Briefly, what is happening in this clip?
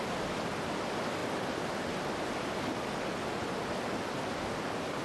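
River water rushing over rocky rapids.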